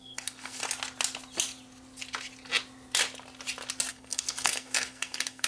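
A small plastic packaging bag crinkling and crackling in the hands as it is worked open, in irregular sharp crackles. A faint steady hum sits underneath.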